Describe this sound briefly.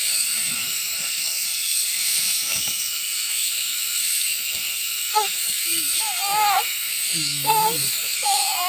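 Steady high-pitched outdoor background hiss.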